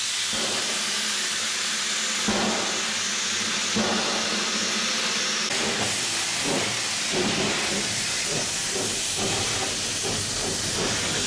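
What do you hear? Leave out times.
Small tank steam locomotive hissing steam.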